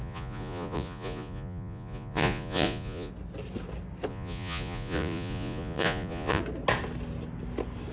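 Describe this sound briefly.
Plastic interior car trim being pried off and handled: a series of irregular sharp clicks and knocks as the door sill scuff plate and footwell side panel are unclipped.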